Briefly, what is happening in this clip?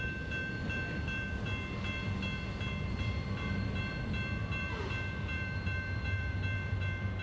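Freight train boxcars rolling past, a steady rumble of wheels on rail, while a grade-crossing bell rings steadily with a high, evenly pulsing tone.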